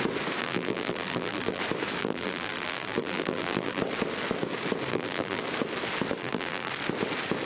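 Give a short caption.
Fireworks going off in a dense, continuous barrage of crackling and popping, with no let-up.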